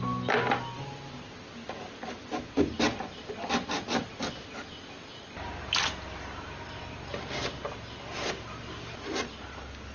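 Breadfruit being drawn across a fixed upright serrated knife blade: irregular scraping, rasping cutting strokes with a few sharp clicks.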